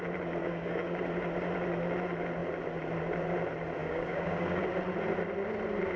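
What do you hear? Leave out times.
DJI Phantom quadcopter's motors and propellers buzzing steadily, heard up close through the camera it carries.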